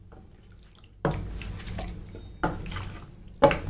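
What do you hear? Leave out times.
A hand squeezing and turning marinated chicken lollipop pieces in a stainless-steel bowl: faint, wet squishing and squelching of the thick masala marinade.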